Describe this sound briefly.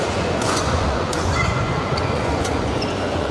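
Badminton shuttlecock being struck by rackets in a rally.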